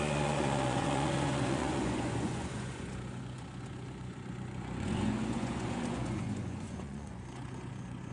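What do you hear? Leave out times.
Kubota L5018 tractor's diesel engine running steadily under load while driving a Maschio rotary tiller through paddy mud.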